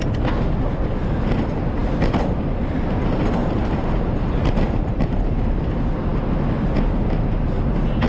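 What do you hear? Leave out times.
Steady wind rumble on the microphone of a moving bicycle's camera, mixed with tyre and road noise, with a few sharp clicks and knocks scattered through it.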